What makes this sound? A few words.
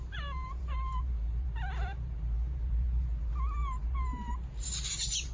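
monkey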